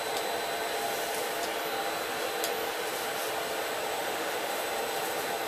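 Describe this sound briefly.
Steady electrical or ventilation hum and hiss, with a few faint, separate clicks of FANUC teach pendant keys being pressed.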